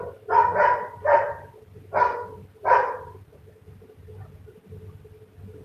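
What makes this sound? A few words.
dog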